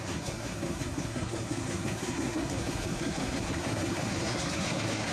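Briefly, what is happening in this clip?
Kahlenberg 90 hp three-cylinder two-stroke semi-diesel marine engine running steadily, with a fast, even exhaust beat.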